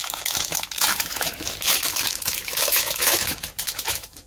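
Foil wrapper of a Pokémon TCG booster pack being torn open and crinkled by hand. It makes a dense crackle that is loudest at the start and dies away about three and a half seconds in.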